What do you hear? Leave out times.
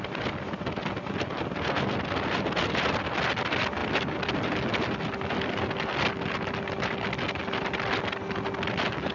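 Wind buffeting the microphone over a motorboat's Yamaha outboard engine running steadily under way.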